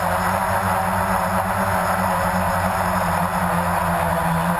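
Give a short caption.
Blade 350QX quadcopter's brushless motors and propellers running steadily in flight, recorded close by the on-board camera: a loud, steady hum whose pitch wavers slightly as the throttle changes.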